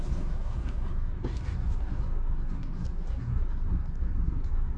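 Loud, steady low rumble with no clear pitch.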